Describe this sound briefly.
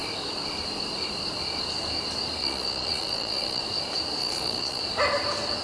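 Night ambience of crickets chirring steadily in high, even tones. A few brief pitched calls break in over it.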